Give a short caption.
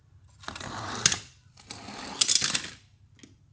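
Small diecast toy cars being handled.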